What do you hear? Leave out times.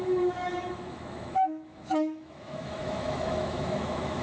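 Indian Railways WAP-7 electric locomotive sounding its horn as it rolls slowly past: one long blast.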